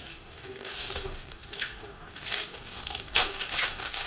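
Foil trading-card pack (2021 Panini Score Football) being crinkled and torn open by hand: a run of irregular crackly rustles, the loudest about three and a half seconds in.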